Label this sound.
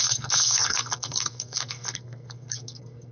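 foil wrapper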